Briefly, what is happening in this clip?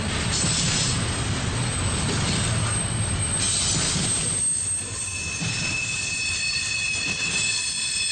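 Double-stack intermodal container train rolling past close by.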